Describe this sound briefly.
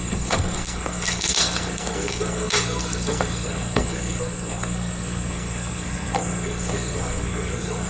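Scattered clicks and taps of a cardboard product box and a metal card tin being handled on a table, over a steady electrical hum.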